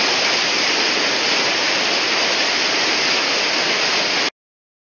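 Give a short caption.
Whitewater pouring over a river ledge.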